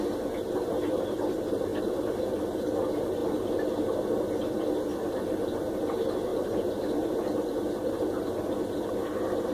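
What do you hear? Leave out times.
Steady bubbling and hum of aeration in a copepod culture vessel.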